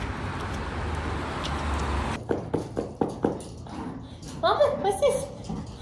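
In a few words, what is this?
street noise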